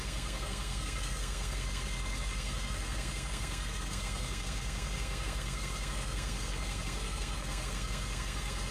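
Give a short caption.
Tow truck engine idling steadily, heard from inside the truck's cab.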